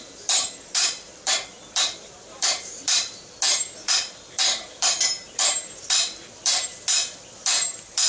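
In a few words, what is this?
hammer and anvil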